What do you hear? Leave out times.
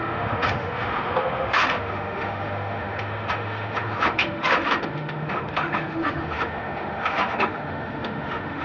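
Irregular metal clinks and ticks of hand tools and parts being worked on a riding lawn mower's engine.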